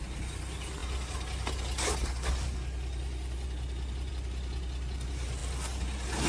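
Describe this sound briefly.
Diesel engine of an XCMG XE135B excavator idling with a steady low hum.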